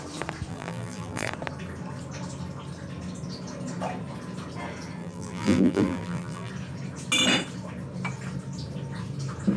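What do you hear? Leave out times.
Glasses and dishes clinking and knocking as they are handled and set in place.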